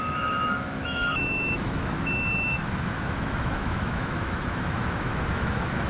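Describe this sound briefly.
Heavy earthmoving equipment's backup alarms beeping, two at slightly different pitches, over the diesel rumble of a motor grader grading dirt.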